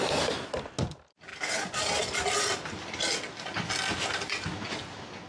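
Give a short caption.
Hard objects being handled.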